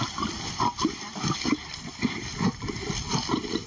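Lions growling in many short, uneven pulses, a male warning a lioness away from meat.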